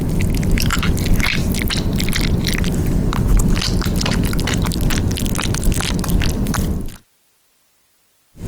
Sound effects > Human sounds and actions
squish comp 09 25
Simple squish sounds. There are 6 clips within this compilation; timestamps are as follows #0:00 -0:24 : Set 1, drier squish, longer runtime #0:26 -0:40 : Set 2, slower, medium pace, longer squishes #0:44 -1:19 : Set 3, longer deep squish, slower at first, gradually increases in speed #1:24 -1:30 : Set 4, rapid, quick squishes but very short runtime (my wrists began hurting) #1:34 -1:52 : Set 5, slower deep squish to begin, medium pace #1:54 -end : Set 6, slower squishes, gradually began speeding up, longerish ** All sounds heard here were recorded by using Tomatoes, water, papertowel, and a piece of rubber (yes it was messy, no I do not like how squished tomato feels between my fingers)